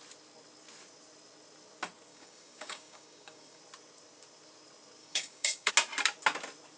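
Kitchen utensils knocking and clinking against cookware while a baked meatloaf is cut and served: a few light isolated knocks, then a quick run of louder clinks near the end.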